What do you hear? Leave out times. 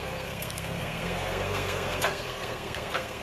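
Engine of a 4x4 SUV climbing a steep rock ledge.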